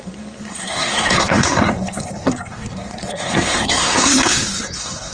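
Electric motor of an OSET 24.0 electric trials bike whining up and back down in two short bursts of throttle, the second about two seconds after the first. Sharp knocks come in and between the bursts as the tyres strike the wooden pallets.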